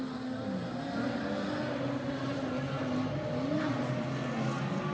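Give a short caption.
A pack of dirt-track race cars running at race pace. Their loud engine notes rise and fall as the cars accelerate and lift through the laps.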